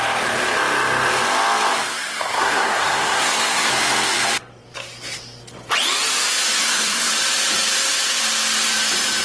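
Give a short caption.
Corded power tools working a thick pine countertop: a jigsaw cutting a notch.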